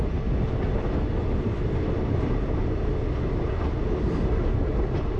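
Passenger train running, heard from on board: a steady, dense rumble of the carriage and wheels on the rails.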